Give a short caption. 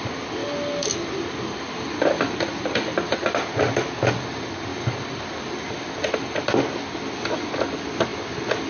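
Irregular clicks, taps and knocks of a Nerf Stryfe blaster's hard plastic shell and a small screwdriver being handled as the blaster is taken apart, over a steady background hiss.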